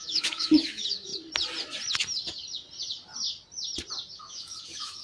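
Small birds chirping rapidly and without a break, with a few sharp clicks in between.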